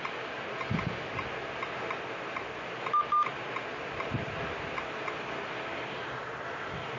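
Tablet on-screen keyboard sounds as a password is typed: a soft tick with each key tap, every half second or so, and two short, louder beeps in quick succession about three seconds in.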